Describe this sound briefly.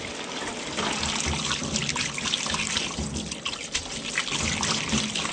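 Well water running from a hose into a metal colander of boiled noodles in a stainless-steel sink, splashing steadily while hands rinse the noodles.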